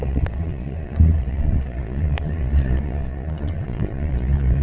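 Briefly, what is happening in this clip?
Wind buffeting a phone's microphone: a steady low rumble with a few faint clicks.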